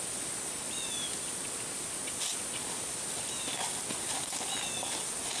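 A horse's hooves knocking a few times on frozen-solid arena ground as it shifts its feet, with the sharpest knock near the end. A small bird chirps faintly in the background, several short falling notes.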